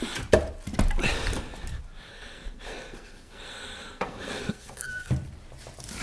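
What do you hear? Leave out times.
Split ash firewood being handled and stacked: scattered wooden knocks and clatter as pieces are picked up from a truck bed and set on the pile.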